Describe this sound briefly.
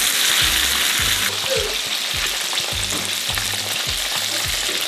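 Breaded chicken pieces deep-frying in hot oil.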